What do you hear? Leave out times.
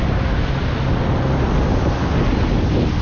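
Wind buffeting the microphone, a steady low rumble over the sound of open water.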